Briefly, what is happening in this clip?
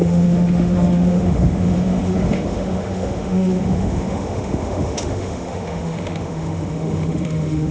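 Bicycle riding along a wet street: continuous tyre and road noise with a steady low hum underneath.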